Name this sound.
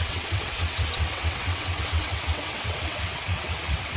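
frying pan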